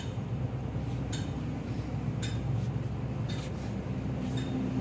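Small metal parts clinking lightly, about eight irregular sharp ticks, over a steady low mechanical hum.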